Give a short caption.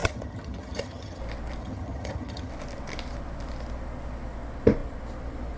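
Shiny plastic wrapper of a Star Wars Evolution trading card pack being torn open and crinkled.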